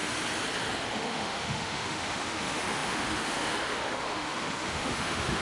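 Steady hiss of tyres on a wet road as a line of vehicles passes through standing water, with a low engine rumble underneath.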